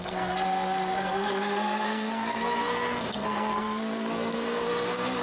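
Citroën Saxo VTS rally car's 1.6-litre four-cylinder engine heard from inside the cabin, accelerating hard with its pitch climbing. An upshift drops the pitch about three seconds in, then it climbs again to another shift near the end.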